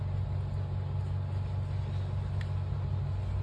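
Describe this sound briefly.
A steady low hum.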